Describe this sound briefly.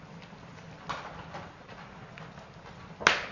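Wood fire burning in an open fireplace: logs crackling and popping in sharp, irregular snaps over a faint steady hiss.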